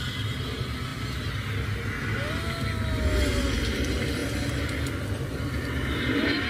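Steady low rumble and rushing from a river-cruise ride's boat and its fire-and-water show effects, with gas flames bursting up around churning water. A couple of faint sliding tones sound about two seconds in and again near the end.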